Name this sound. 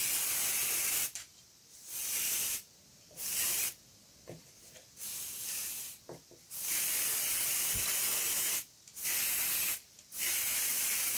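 spray can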